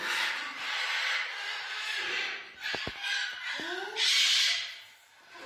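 Blue-and-yellow macaws making raspy, hissing sounds. There are two sharp clicks about three seconds in, then a short rising call, then a loud harsh hiss.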